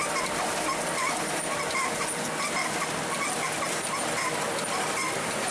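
Ryobi 3302M two-colour offset press running steadily: an even mechanical clatter with a light squeak repeating at a regular pace in step with the machine's cycle.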